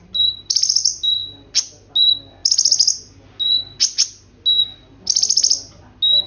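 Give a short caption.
Male van Hasselt's sunbird (kolibri ninja) singing over and over.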